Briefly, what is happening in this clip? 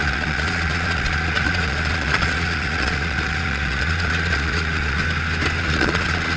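Bobcat skid-steer loader's diesel engine running steadily while plowing snow, heard from the cab, with a few short knocks scattered through.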